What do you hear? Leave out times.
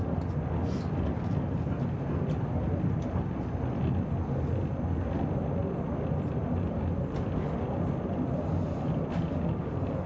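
Dresden funicular car running along its track, heard from inside the car: a steady low rumble with a few sharp clicks scattered through it.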